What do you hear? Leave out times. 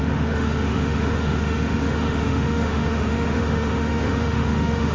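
Engine of a geothermal borehole drilling rig running steadily while it drills.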